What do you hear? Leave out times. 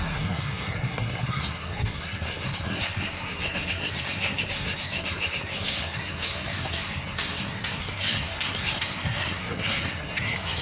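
Outdoor ambience.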